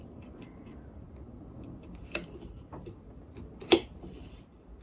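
Hands working at a stiff cardboard packaging sleeve: faint taps and scrapes, with two sharper clicks about two and a half and four seconds in.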